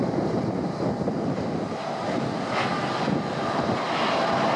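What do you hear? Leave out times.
Embraer 190 jet airliner's twin CF34 turbofan engines on final approach to landing.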